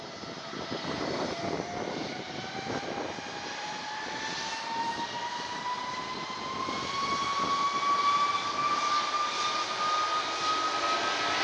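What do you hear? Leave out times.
Airbus Beluga XL's twin Rolls-Royce Trent 700 turbofans spooling up to take-off thrust.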